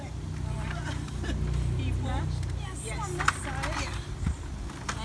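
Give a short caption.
Indistinct voices talking in snatches over a steady low rumble, with a few light knocks.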